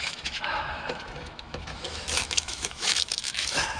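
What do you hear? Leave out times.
Masking tape being peeled by hand off a freshly painted plastic car bumper: a crackling, tearing run of small snaps, coming in several pulls.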